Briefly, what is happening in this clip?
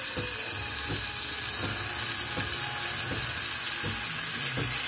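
Steam wand of a Dualit Espressivo espresso machine hissing steadily into a stainless steel jug of milk, heating and frothing it, with rapid small irregular pops underneath.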